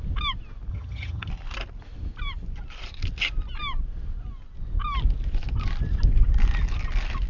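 Gulls calling over the ice: a series of short cries, each bending down in pitch, repeated every second or two, over a steady low rumble.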